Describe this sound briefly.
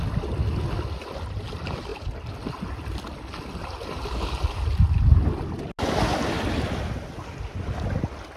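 Water sloshing and splashing around a boat on open water, with wind on the microphone.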